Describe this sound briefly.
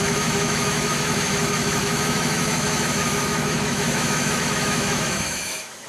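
1966 Chevy Biscayne's 396 big-block V8 idling steadily while hot.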